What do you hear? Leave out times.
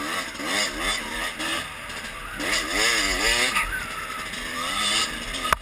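Dirt bike engine revving hard and shifting through the gears, its pitch climbing and dropping over and over, with wind rushing over the helmet-mounted microphone.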